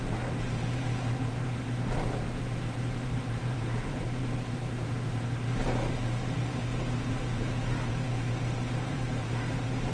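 Steady low hum with an even hiss of moving air in a centrifuge trainer's cockpit, heard over the intercom, with a few faint soft rustles.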